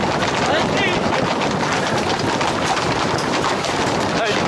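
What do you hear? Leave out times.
Voices of a crowd of runners calling out over the massed clatter of many Camargue horses' hooves on a paved road, with wind on the microphone.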